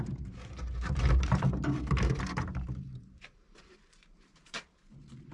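Firewood logs and coal knocking and rattling inside the firebox of a manual solid-fuel boiler as fuel is laid in: a dense clatter for about three seconds, then a few separate sharp knocks.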